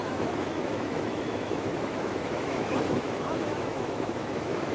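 Steady rushing of sea surf and wind, mixed with the low running of a diesel passenger train crossing a sea bridge.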